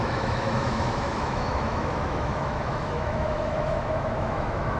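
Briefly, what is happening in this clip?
Toei Mita Line electric train pulling out of the underground platform. The whine of its traction motors climbs in pitch in several stepped glides as it accelerates away, over a steady low rumble.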